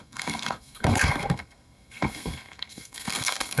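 Foil trading-card packs crinkling and rustling as they are slid out of a cardboard blaster box, in a few short bursts with the loudest about a second in.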